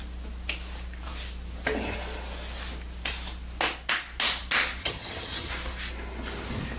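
Open hands slapping witch hazel onto a freshly shaved face: a few soft pats, then four sharp slaps in quick succession about three and a half seconds in.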